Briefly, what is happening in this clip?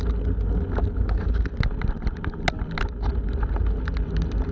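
Strong wind buffeting the microphone of a camera on a moving bicycle, a constant deep rumble, with frequent sharp ticks throughout.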